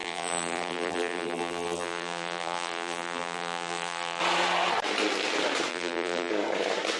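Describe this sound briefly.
Rally car engine revving hard on a gravel stage, its pitch climbing and dropping again and again through the gear changes.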